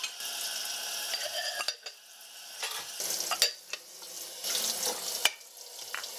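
Washed ceramic bowls and mugs set down in a wire dish-drying rack: a few light clinks and knocks, over a faint steady hiss.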